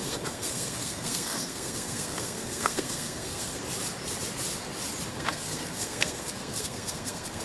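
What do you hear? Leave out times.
Dry grass rustling faintly as it is spread and pressed down by hand as bedding on a raised log bed, with a few short, sharp crackles.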